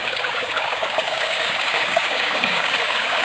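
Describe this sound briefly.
Water trickling and sloshing as rice is washed by hand in a large aluminium basin, the cloudy rinse water pouring off over the rim, with scattered light clicks of hands and grains against the metal.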